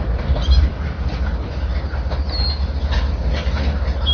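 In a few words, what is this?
bird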